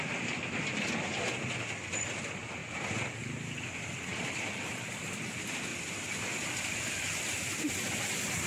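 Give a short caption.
Vehicle driving slowly over a wet, rock-strewn road: steady hiss of tyres through water and loose stone under engine noise.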